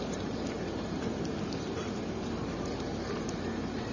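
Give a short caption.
A cat chewing sardines: small, irregular eating clicks over a steady low background hum.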